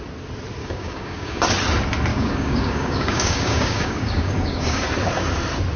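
Plastic front cover of a Brother sewing machine being handled and fitted onto the machine: a sharp click about one and a half seconds in, another near the middle, and a second of scraping plastic near the end.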